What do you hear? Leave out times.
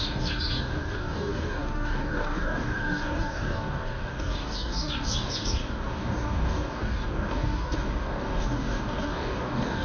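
Background sound of a narrow street walked through on foot.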